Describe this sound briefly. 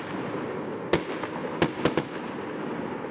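Aerial fireworks display. Shells burst with sharp bangs over a crackling haze.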